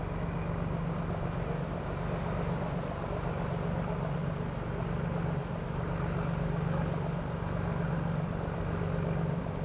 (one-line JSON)
{"title": "lipari castle - above harbour", "date": "2009-10-19 12:10:00", "description": "lipari harbour, 50m above, near old castle", "latitude": "38.47", "longitude": "14.96", "altitude": "6", "timezone": "Europe/Berlin"}